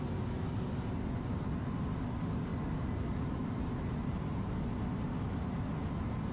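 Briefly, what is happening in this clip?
John Deere S780 combine running steadily while harvesting corn: a constant engine and threshing drone with several steady hums and whines layered over it.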